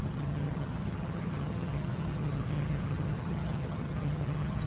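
Steady low rumble of street background noise, like traffic near a roadside food stall, with a few faint light clicks.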